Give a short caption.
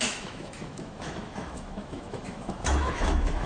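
Sounds of walking through an airport terminal corridor: scattered clacks and clicks over a steady background.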